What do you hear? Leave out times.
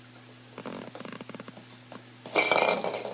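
Small puppy playing on a hardwood floor.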